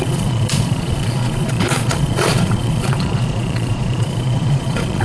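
Close mouth sounds of someone chewing a bite of fried chicken finger: three short wet smacks and clicks in the first two and a half seconds, then only quiet chewing. A faint steady high whine and low hum sit underneath.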